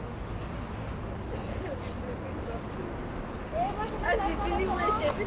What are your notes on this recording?
The "Musée de Sèvres" station. A group of children is climbing the stairs. A train is arriving, people is going inside and the train leaves.